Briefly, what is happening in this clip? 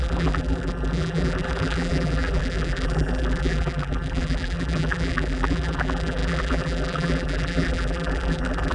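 Wind noise on the microphone while riding a mountain bike along a dirt single-track, over the rumble of the tyres on the trail.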